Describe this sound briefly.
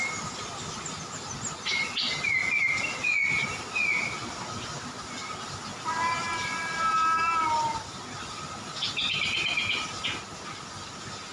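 Orange tabby cat meowing in long, drawn-out calls.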